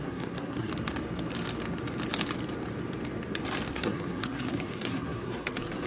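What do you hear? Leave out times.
Clear plastic Ziploc bag crinkling in a steady run of irregular crackles as gloved hands grip it and a swab is stroked along the salamander inside.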